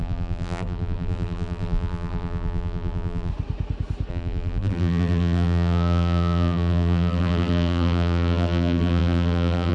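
A single-cylinder 200 cc motorcycle engine idling with a rapid, even chug, then about four and a half seconds in it revs and pulls under load.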